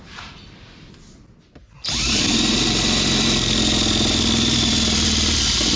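Cordless drill starting up about two seconds in and running steadily at speed, its bit drilling out a hole in a pickup's sheet-metal firewall to 5/16 inch.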